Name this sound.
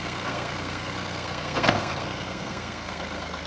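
backhoe engine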